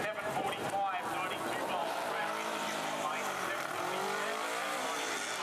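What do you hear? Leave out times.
Drag car doing a burnout: the engine revs hard, its pitch rising and falling.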